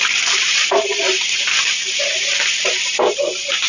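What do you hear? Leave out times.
Crushed malt pouring from a plastic bag into hot water in a stainless steel pot while a wooden spoon stirs: a steady hiss with scattered sharp clicks and knocks. This is the dough-in of a beer mash, the grain stirred in as it goes to keep lumps from forming.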